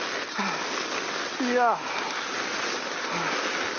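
Sled sliding fast over snow: a steady hiss with no breaks, brief bright voiced sounds aside.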